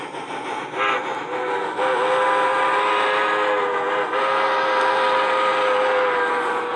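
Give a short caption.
TCS WOW Sound decoder in a model B&O 0-10-0 steam locomotive playing its steam whistle through the loco's small speaker.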